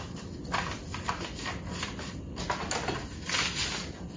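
Paper rustling and plastic clicking and scraping as a sheet is loaded into the front paper cassette of an Epson ET-15000 printer and its paper guides are adjusted, in short irregular bursts.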